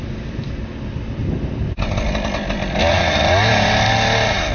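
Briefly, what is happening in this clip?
Wind buffeting the microphone over an engine running steadily.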